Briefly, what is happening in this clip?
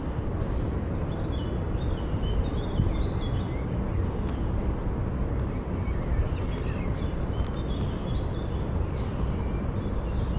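Songbirds chirping repeatedly over a steady low rumble of outdoor background noise.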